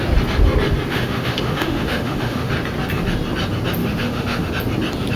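A dog panting rapidly and steadily.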